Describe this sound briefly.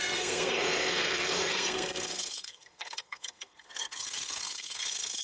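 Woodworking machinery running and cutting jack wood boards, in several short edited segments.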